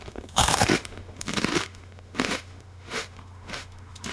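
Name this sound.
pork crackling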